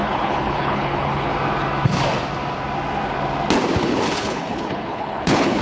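Fireworks going off: three sharp bangs about a second and a half apart, each trailing off in a short crackle, over steady street noise.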